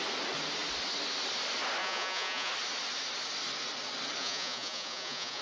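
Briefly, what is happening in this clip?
Steady rushing hiss from a steam locomotive wreck.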